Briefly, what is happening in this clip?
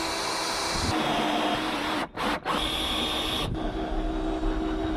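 Cordless drill running steadily as a twist bit bores through a boat's fibreglass roof, with the motor's whine held throughout.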